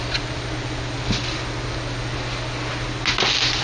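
Two sharp clicks in quick succession a little over three seconds in, with a fainter click earlier, over a low steady hum.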